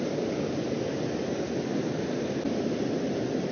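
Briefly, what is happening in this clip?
Steady rushing of a fast-flowing rocky river, an even low roar with no breaks.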